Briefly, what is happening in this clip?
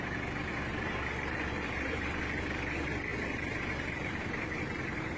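A vehicle engine running steadily, with an even rushing noise over it.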